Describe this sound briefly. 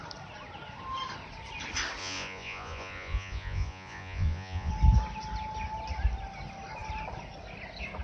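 Peafowl foraging, giving scattered short calls and clucks.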